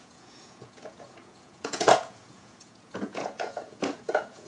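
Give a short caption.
Makeup items clattering and knocking as they are handled and moved about.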